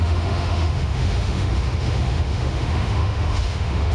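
Scania N94UD double-decker bus under way, heard from the upper deck: its five-cylinder diesel engine and drivetrain give a steady low rumble.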